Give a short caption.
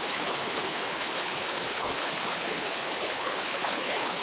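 Mountain river flowing.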